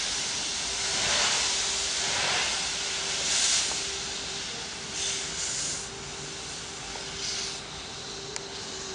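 Narrow-gauge steam tank locomotive moving slowly, steam hissing from around its cylinders with a few slow, uneven exhaust surges that grow weaker after the first half. A steady low hum runs underneath, and there is one sharp click near the end.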